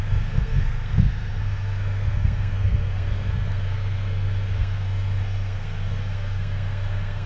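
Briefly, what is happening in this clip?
Steady low hum of a bass boat's bow-mounted electric trolling motor running.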